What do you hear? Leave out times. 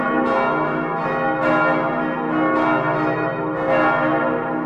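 Full peal of five swinging church bells, cast in 1947 by Albert Junker of Brilon and tuned to D♭, E♭, F, A♭ and B♭, heard close up in the belfry. Their strokes fall unevenly and overlap over a continuous ringing hum.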